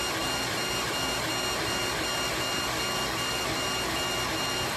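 Creality Ender FDM 3D printer printing: a steady cooling-fan hiss with the stepper motors whirring in short tones that repeat about twice a second as the print head traces around the ring.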